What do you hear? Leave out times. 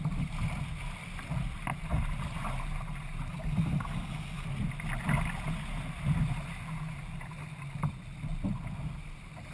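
Water rushing and splashing against the hull of a Hobie Adventure sailing kayak moving fast through choppy water, with wind rumbling on the microphone. Short, uneven splashes come throughout.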